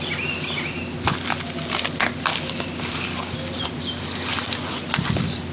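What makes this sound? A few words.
ambience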